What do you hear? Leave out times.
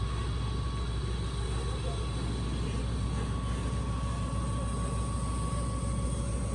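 A fire engine's pump running steadily, a loud low drone with a constant high whine, mixed with the hiss of a hose jet spraying water onto a burning car.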